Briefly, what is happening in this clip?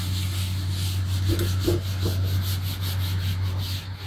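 Cloth duster rubbed back and forth across a chalkboard, wiping it clean: continuous scrubbing made of many quick strokes. A steady low hum runs underneath.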